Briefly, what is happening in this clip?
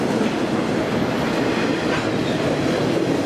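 CSX maintenance-of-way rail train passing close by at speed.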